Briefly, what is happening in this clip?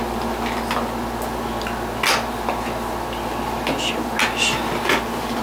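Scattered light clicks and taps of makeup cases, palettes and tools being handled, about twenty at irregular intervals, some in quick pairs, over a steady low electrical hum.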